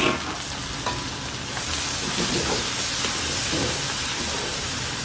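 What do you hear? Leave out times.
Stir-fry sizzling in a large wok over a high flame.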